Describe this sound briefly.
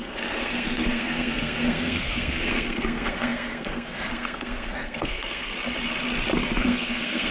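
Mountain bike rolling down a rough dirt and rock trail: tyres running over the ground, the bike rattling, with sharp knocks over bumps and a steady low buzz throughout.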